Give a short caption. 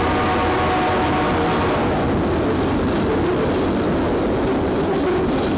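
Freight cars of a Union Pacific manifest train rolling past close by: a loud, steady rumble and clatter of wheels on rail.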